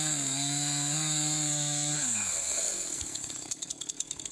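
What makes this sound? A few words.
chainsaw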